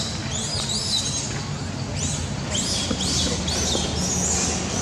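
Bird calling: a rapid run of short, high rising-and-falling notes, about two or three a second, over a steady low background noise.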